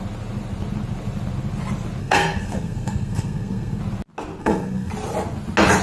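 Steel spoon scraping and clinking against a non-stick kadai while stirring dry gram flour as it roasts: a sharp clink about two seconds in, then a run of quicker knocks and scrapes near the end, over a steady low hum.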